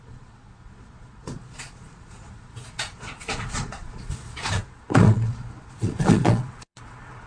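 Scattered clicks and knocks of hands and tools being handled at close range, with two louder thumps about five and six seconds in, then a brief abrupt cutout.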